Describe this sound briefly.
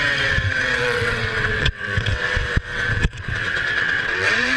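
A 1981 Arctic Cat El Tigre 6000 snowmobile's 500cc two-stroke engine running hard under way.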